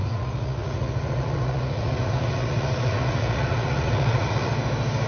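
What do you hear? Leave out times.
Diesel locomotive hauling passenger cars as it approaches.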